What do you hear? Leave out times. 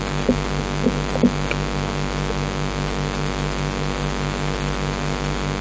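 Steady electrical hum with a pulsing low tone, as picked up by a submerged camera in a tank with a running filter.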